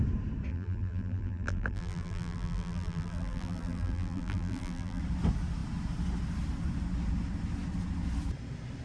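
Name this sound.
bus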